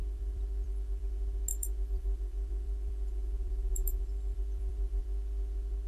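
Steady low electrical hum with a few faint steady tones above it. Two pairs of quick computer mouse clicks come about one and a half and three and a half seconds in.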